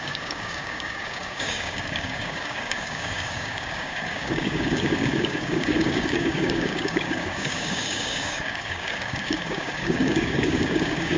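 Scuba diver breathing through a regulator underwater: a short hiss of inhaled air about one and a half seconds in and again about seven and a half seconds in, and exhaled bubbles gurgling for a few seconds from about four and a half seconds in and again from about nine and a half seconds in.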